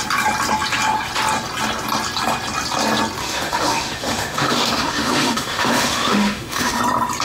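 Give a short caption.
Water poured from a plastic measuring cup into a plastic water bottle.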